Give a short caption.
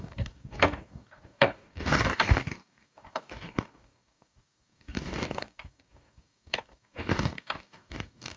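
Hands plugging cables into a desktop PC's hard drive and boards: irregular clicks, knocks and rustles of plastic connectors and cables, with short quiet gaps.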